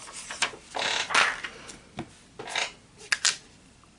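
Clear stamps and an acrylic stamping block handled on a work table: a few brief rustles and several light, sharp plastic clicks.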